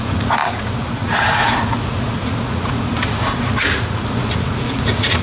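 Small internal parts of a MacBook being handled by hand: a few sharp clicks and taps as the logic board and speaker modules are moved, with a short rustle about a second in and a quick cluster of clicks near the end, over a steady low hum.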